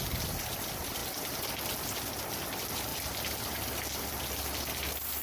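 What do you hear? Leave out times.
Heavy rain falling, a dense steady hiss of countless drops.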